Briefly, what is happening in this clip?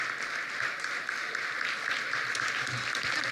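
Audience applauding.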